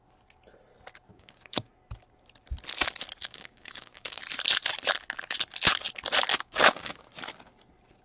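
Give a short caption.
Trading cards being handled, with light taps and rustles.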